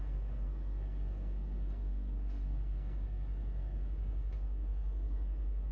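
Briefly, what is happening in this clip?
Semi-truck diesel engine idling with a steady low hum.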